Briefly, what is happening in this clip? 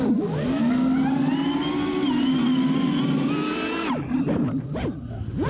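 Home-built FPV quadcopter's brushless motors whining, the pitch rising and falling continuously as the throttle changes in flight.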